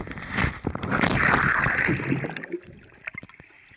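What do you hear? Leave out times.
Water splashing and rushing hard over a handheld action camera as a water-slide rider plunges into the pool.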